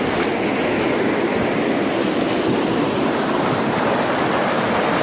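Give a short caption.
Shallow, fast river rushing steadily over stones and pebbles.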